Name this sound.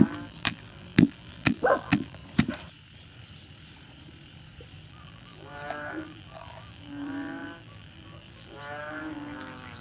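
mortar and pestle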